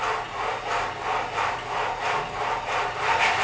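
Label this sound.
sex machine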